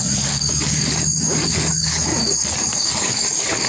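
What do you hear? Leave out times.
Insects chirring steadily in the grass, a continuous high-pitched trill.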